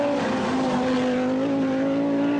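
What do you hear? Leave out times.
Audi Quattro Group B rally car's turbocharged inline five-cylinder engine revving hard through the gears, its pitch climbing and dropping again and again.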